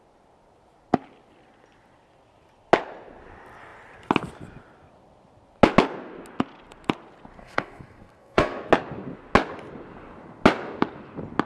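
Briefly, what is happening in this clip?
Aerial fireworks going off.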